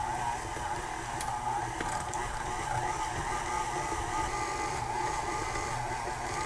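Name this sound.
stand mixer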